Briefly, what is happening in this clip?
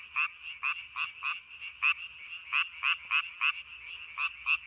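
Japanese tree frog calling.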